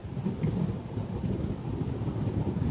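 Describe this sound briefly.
Low wind rumble on the microphone.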